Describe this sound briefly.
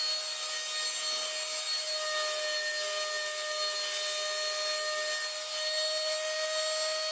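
A power tool's motor running steadily with a strong high hiss, unbroken and without change.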